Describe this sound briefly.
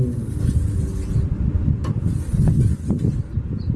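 Oiled whetstone drawn by hand along a shashka saber's steel blade.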